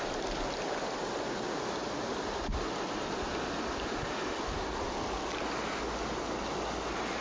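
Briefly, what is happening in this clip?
Shallow river running over stones, a steady rush of water. A few short low thumps stand out.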